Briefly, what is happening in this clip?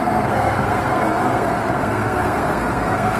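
Diesel locomotive's engine running steadily at close range while the train rolls, its drone mixed with the rumble of wheels on the rails.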